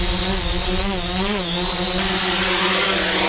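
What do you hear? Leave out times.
DJI Mavic quadcopter hovering low, its propellers giving a steady whine of several tones together.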